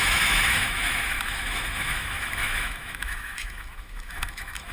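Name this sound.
skis on snow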